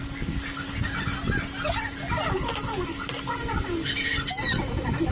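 Rustling and squishing of plastic-gloved hands working hair dye through wet hair, with small knocks, and short bird-like calls in the background, the loudest about three and a half to four and a half seconds in.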